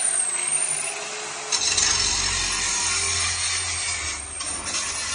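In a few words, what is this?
angle grinder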